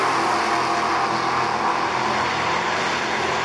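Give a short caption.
Two drag cars launching and making a full-throttle quarter-mile pass, their engines loud and steady at wide-open throttle.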